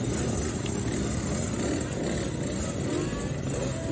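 Many motorcycle engines, largely two-strokes, running together at idle, with engines revving up near the end as bikes pull away.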